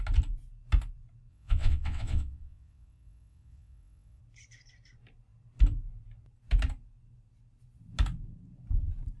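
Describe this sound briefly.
Typing on a computer keyboard: bursts of rapid keystrokes broken by short pauses.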